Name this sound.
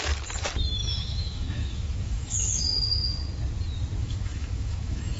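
rustling gear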